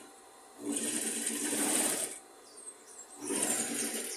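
Singer sewing machine stitching through fabric in two short runs, the first about a second and a half long, then a pause, then a second run of about a second.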